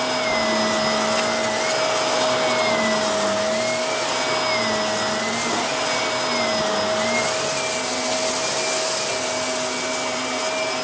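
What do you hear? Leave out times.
Shark upright vacuum cleaner running steadily on shaggy carpet.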